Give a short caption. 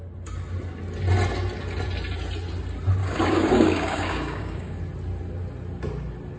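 Toilet flushing.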